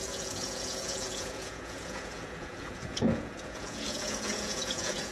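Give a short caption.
Kitchen tap running into the sink while dishes are washed by hand.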